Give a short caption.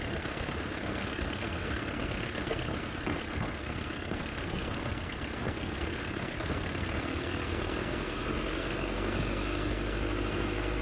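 Truck engine running as it drives slowly over a bumpy dirt track.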